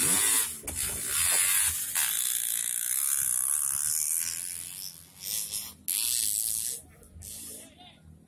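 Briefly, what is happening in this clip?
Dirt bike engine revving hard in on-off bursts as the bike labours up a slick mud climb, with spectators' voices.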